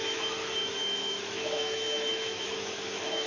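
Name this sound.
vacuum cleaner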